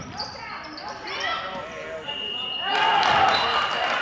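Basketball dribbling on a gym's hardwood floor with players and spectators shouting. A little past two seconds in, a referee's whistle blows one long steady blast while the crowd noise swells.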